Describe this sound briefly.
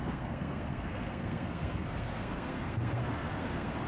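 Steady low rumble of city background noise.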